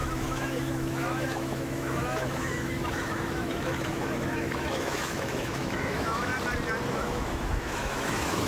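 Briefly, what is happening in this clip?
Surf breaking and washing up a sandy beach, with wind on the microphone.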